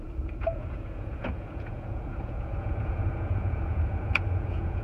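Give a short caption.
Cabin of a 2011 Lincoln MKX with the engine idling as a low steady hum, a few short clicks from the climate-control buttons being pressed.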